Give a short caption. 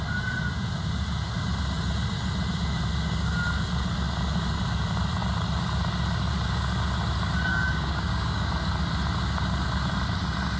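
B-17 Flying Fortress's four Wright R-1820 Cyclone nine-cylinder radial engines running at taxi power as the bomber taxis: a loud, steady, low-pitched drone.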